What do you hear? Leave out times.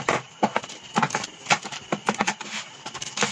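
Small plastic soda bottles and cardboard juice boxes being set down and pushed into clear plastic organizer bins: a steady run of light knocks, clacks and taps.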